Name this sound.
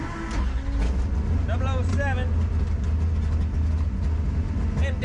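race car engine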